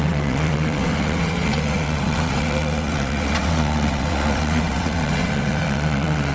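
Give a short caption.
Case 1845C skid steer's 4-390 four-cylinder diesel engine running steadily at an even speed.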